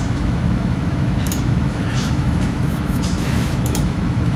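A few faint, scattered computer mouse clicks over a low steady hum.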